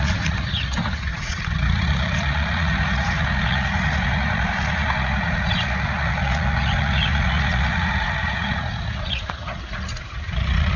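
Yanmar EF453T tractor's diesel engine running steadily under load while driving a rotary tiller. It fades briefly about nine and a half seconds in, then comes back louder near the end.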